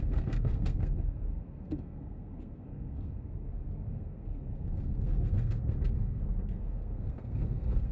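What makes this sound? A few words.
car interior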